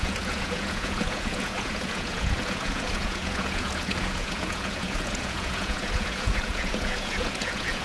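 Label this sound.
duck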